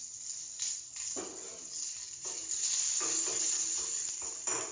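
Chopped onion with mustard seeds and chana dal sizzling in hot oil in a small steel kadai, a tempering being fried. A spoon stirs and scrapes against the metal pan, clinking several times.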